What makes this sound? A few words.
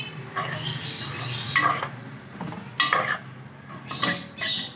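spoon stirring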